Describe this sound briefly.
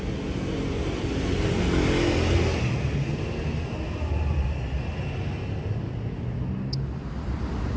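Outdoor street ambience with low traffic noise.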